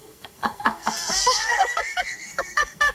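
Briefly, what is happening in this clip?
Baby goat screaming.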